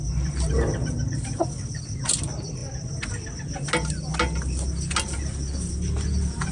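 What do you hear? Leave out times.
Silkie chickens clucking at intervals, with scattered sharp clicks throughout. A steady high trill, plausibly insects, runs underneath.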